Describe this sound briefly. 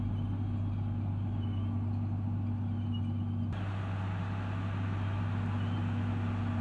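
Komatsu D58E bulldozer's diesel engine running with a steady drone.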